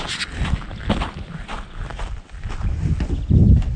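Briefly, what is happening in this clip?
Footsteps of a walker crunching on a dry dirt and gravel trail at a steady pace.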